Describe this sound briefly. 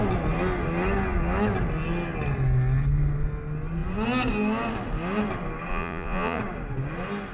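Snowmobile engine revving up and down repeatedly while being ridden.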